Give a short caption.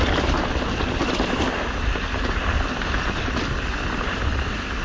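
Mountain bike riding over a rough dirt trail: wind rumbling on the microphone over steady tyre noise, with scattered clicks and rattles from the bike on rough ground.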